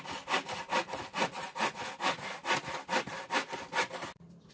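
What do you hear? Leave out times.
Wooden frame saw cutting wood with rapid back-and-forth strokes.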